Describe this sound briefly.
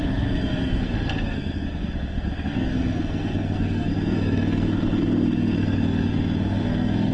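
1991 Yamaha Virago 750's air-cooled V-twin, converted to a single carburettor, under way.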